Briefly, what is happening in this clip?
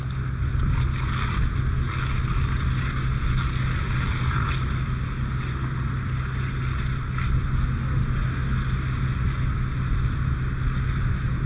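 Fire hose fog streams spraying water at a burning propane leak.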